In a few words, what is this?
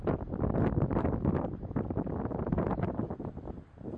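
wind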